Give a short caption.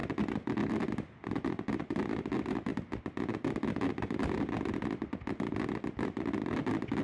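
Daylight fireworks barrage: salutes and shells going off in a dense, nonstop stream of loud bangs, so rapid that they merge together.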